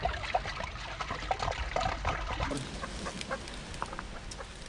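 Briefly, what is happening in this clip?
Water splashing and gurgling as it is poured from a large plastic water jug into a cooking pot.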